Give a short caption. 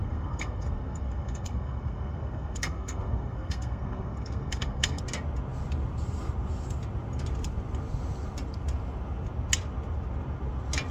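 Wood fire burning in a stainless steel tent stove on its first burn.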